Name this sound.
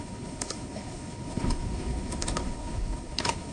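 keyboard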